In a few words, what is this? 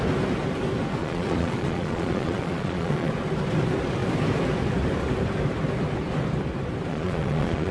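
rain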